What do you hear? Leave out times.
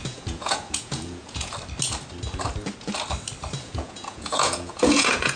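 Screwdriver clicking and scraping at a screw in a plastic modular wall plate, with small scattered clicks.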